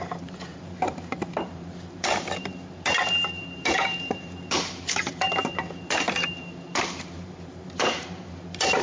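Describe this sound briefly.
Kindling being chopped.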